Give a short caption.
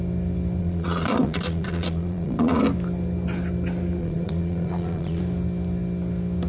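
A handful of short, sharp clicks and taps from a screwdriver and small metal parts of a Daiwa fishing reel being handled during disassembly of its anti-reverse, over a steady low electrical hum.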